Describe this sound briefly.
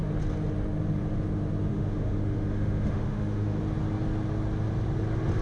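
Mitsubishi Lancer Evolution IV's turbocharged 4G63 four-cylinder running at a steady highway cruise, heard from inside the cabin as a continuous low engine drone mixed with tyre and road noise.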